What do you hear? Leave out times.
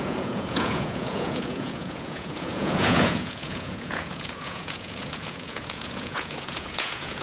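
Fire crackling as a clothed effigy on a chicken-wire frame burns.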